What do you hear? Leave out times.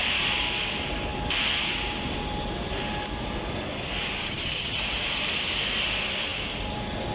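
Furnace-oil burner and its blower firing into an empty steel ladle to preheat it: a steady rushing roar with a strong hiss that swells and eases several times, over a faint steady hum.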